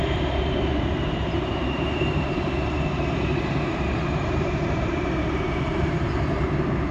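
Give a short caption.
Boeing 727-225F's Pratt & Whitney JT8D turbofan engine shutting down.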